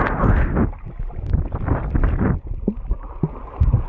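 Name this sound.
underwater water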